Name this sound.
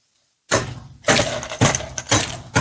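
wine glass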